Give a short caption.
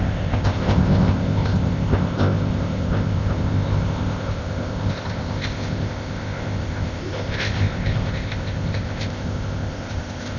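Heavy demolition machinery running.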